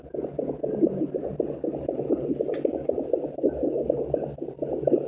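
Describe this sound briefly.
Fetal Doppler speaker relaying unborn puppies' heartbeats from a pregnant German Shepherd's belly: a steady whooshing, crackling stream of fast overlapping beats, with two distinct heartbeats heard at once.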